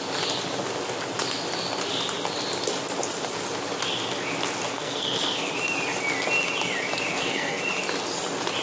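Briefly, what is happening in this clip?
Steady rain falling on forest foliage, with many separate drips.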